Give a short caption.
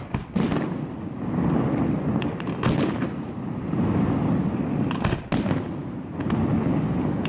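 Aerial firework shells bursting in a dense barrage: many sharp bangs in quick succession over a continuous rumble of reports and their echoes.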